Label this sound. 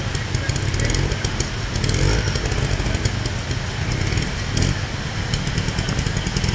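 motorcycle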